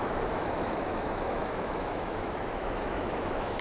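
Steady rush of wind on the microphone mixed with breaking surf on a beach, even and unbroken throughout.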